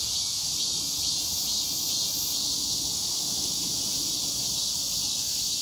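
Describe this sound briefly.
Cicadas calling in a dense, high-pitched chorus, with a faster pulsing call standing out over the steady drone in places.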